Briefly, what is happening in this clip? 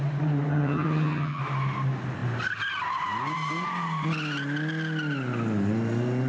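Škoda 130 rally car's four-cylinder engine revving hard on a special stage. Its pitch climbs and drops again and again through gear changes and lifts, and the tyres squeal.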